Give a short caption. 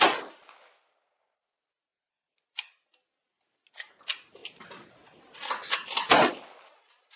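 Gunshots from a Chiappa PAK-9 9mm blowback AK pistol.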